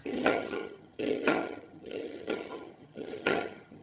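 Kitchen knife cutting an onion on a round chopping board: a string of short knocks as the blade strikes the board, roughly one a second.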